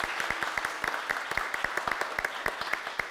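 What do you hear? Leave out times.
Congregation applauding.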